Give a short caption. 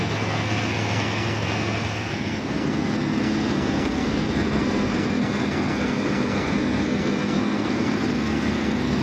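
Diesel engine of a crawler bulldozer, heard from on the machine, running steadily.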